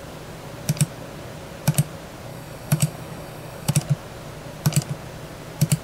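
Computer mouse button clicked repeatedly: short bursts of two or three quick clicks, about once a second.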